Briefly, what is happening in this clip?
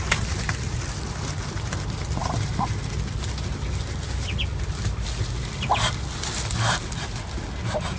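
Muscovy ducklings and their mother, faint: a few short, soft calls scattered through, with brief rustles in the straw bedding.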